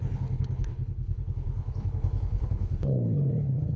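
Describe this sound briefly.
Side-by-side UTV engine running at low revs with a steady, pulsing throb, with a few sharp clicks of rock and gravel.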